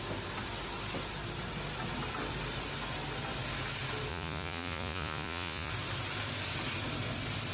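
Coffee roaster's cooling tray running: a steady rush of air from the cooling fan, with roasted beans rattling faintly as the rotating arms stir them. The beans are being cooled at the end of a roast.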